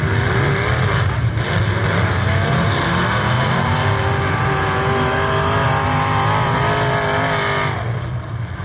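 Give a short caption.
Several demolition derby stock cars' engines revving hard and rising and falling in pitch, overlapping all the way through, as the cars accelerate and ram each other, with a few brief crunches of collisions.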